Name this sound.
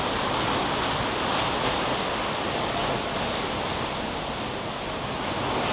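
surf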